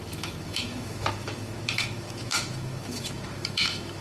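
A string of irregular sharp plastic clicks and taps as batteries are pressed into a small robot buggy's plastic battery compartment and its lid is handled.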